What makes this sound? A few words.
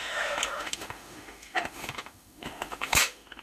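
toy handling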